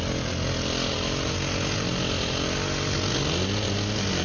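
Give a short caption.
An off-road vehicle's engine is revving hard while the vehicle is stuck in deep mud, its wheels spinning to try to drive it out.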